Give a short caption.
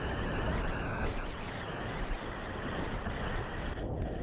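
Loud, steady roar of rushing whitewater, with water and wind buffeting the microphone.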